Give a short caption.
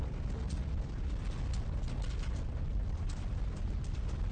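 Earthquake rumble.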